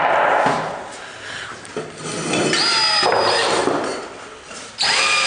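Cordless drill run in three short bursts, its bit cutting into a wooden panel with a steady high motor whine over the rasp of the wood.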